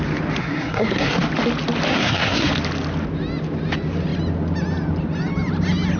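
A fishing magnet on a rope thrown into harbour water, landing with a splash about a second in. From about halfway, birds call in a rapid series of short, repeated calls.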